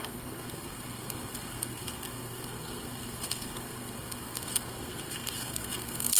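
A crisp fried chakli (rice-flour murukku spiral) snapped in two by hand: one sharp, loud crack near the end, followed by a few small crumbly crackles. Before it, faint ticks of the spiral being lifted off the plate and handled.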